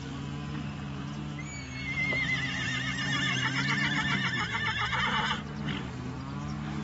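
A horse whinnying once, about two seconds in: a high call that wavers and shakes rapidly for about four seconds, then cuts off.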